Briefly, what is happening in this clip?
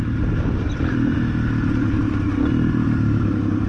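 Yamaha dirt bike engine running under way, its pitch rising and falling as the throttle is worked.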